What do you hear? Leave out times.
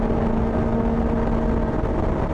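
Motorcycle engine running steadily at cruising speed, heard from the rider's seat over a heavy, constant wind rumble on the microphone.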